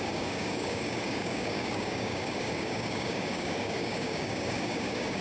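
Small river waterfall: water pouring over rocks into a pool in a steady, even hiss.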